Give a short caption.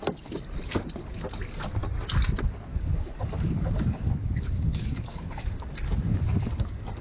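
Wind buffeting the microphone in uneven gusts, with scattered light clicks and knocks.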